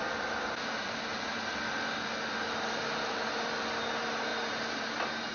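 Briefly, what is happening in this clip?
Steady hum and whine of metalworking machines in a factory hall.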